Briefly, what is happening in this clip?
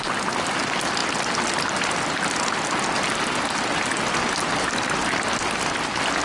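Heavy rain falling steadily: a dense, even hiss of drops with many small sharp drop impacts scattered through it.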